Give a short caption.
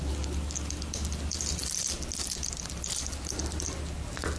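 Hair cracking ('sacar los soles').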